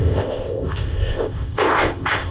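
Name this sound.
knocking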